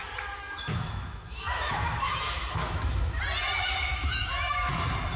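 Volleyball players shouting and calling to each other during a rally, echoing in a large gym hall, with sharp thumps of the ball being struck; the loudest smack comes about two and a half seconds in.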